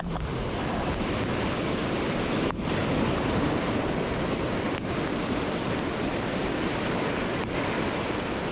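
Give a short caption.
Heavy surf breaking on a rocky shore, a steady rush of sea noise from a stormy swell, with wind buffeting the microphone. The sound cuts out briefly a few times.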